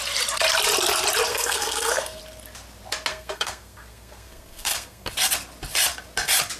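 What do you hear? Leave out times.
Metal Y-peeler scraping the skin off a raw potato in short, uneven strokes.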